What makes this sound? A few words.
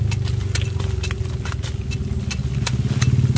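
motorcycle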